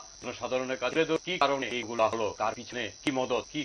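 A man talking continuously, with the words indistinct.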